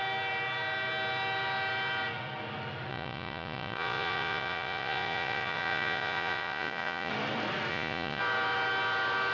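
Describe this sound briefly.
A train horn sounding over a CB radio channel, heard through the receiver: long held blasts of a steady multi-note chord.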